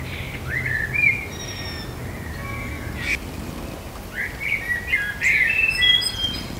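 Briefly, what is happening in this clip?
Several songbirds singing and chirping, their short calls and whistled notes overlapping.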